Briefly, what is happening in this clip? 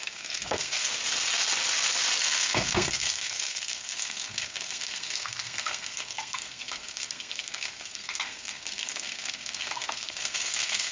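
Seafood green onion pancake batter frying in oil in a nonstick pan: a steady crackling sizzle that swells now and then, with cooking oil freshly drizzled around its edges. Several short, sharp knocks are scattered through.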